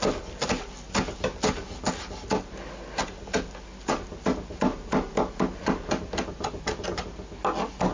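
Kitchen knife finely chopping beet greens on a wooden cutting board: a steady run of sharp knocks of the blade on the board, about two or three a second, quickening near the end.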